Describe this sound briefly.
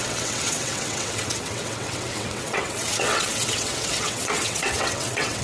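Chopped garlic and ginger with cumin seeds sizzling steadily in hot oil in a non-stick kadhai.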